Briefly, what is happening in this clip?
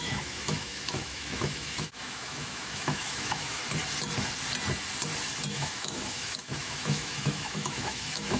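King oyster mushrooms, carrots and shiitake stir-frying in a pan: a steady sizzle, with the wooden spatula clacking and scraping against the pan as the pieces are tossed.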